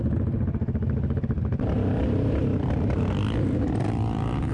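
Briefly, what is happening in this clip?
An off-road motor vehicle's engine running while riding.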